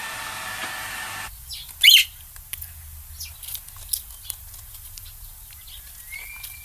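A robot vacuum's steady motor hum, cut off about one and a half seconds in. Then a parrot gives one loud squawk, followed by scattered beak clicks and soft chirps, and a short level whistle near the end.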